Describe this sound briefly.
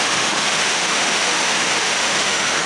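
Steady rush of water from the Erawan waterfall's cascades, an even hiss with a few faint clicks.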